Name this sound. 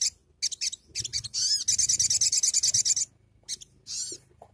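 spiderhunter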